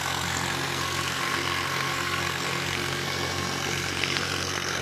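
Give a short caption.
Tractor engine running steadily under load, driving a wheat thresher, with the thresher's noise over the pulsing engine note.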